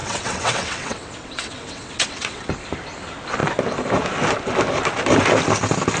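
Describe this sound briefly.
Arrows being pulled out of a corrugated cardboard target.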